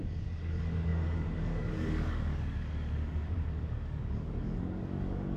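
A car engine running close by, its low note shifting slightly, with a swell of traffic noise about two seconds in.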